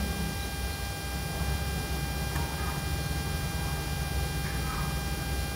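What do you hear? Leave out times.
A low, steady background hum with faint, even tones above it, and a few faint brief sounds here and there.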